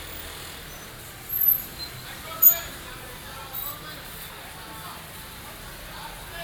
新竹果菜批發市場, Hsinchu City - wholesale market
Vegetable and fruit wholesale market